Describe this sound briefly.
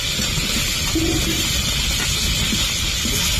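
Masala sizzling in a metal kadai as sliced pointed gourd is tipped in on top of fried potatoes, with a low rumble underneath.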